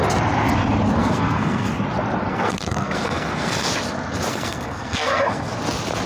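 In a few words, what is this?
vehicle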